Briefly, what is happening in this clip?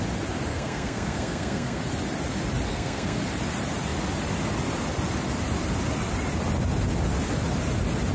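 Baltic Sea surf.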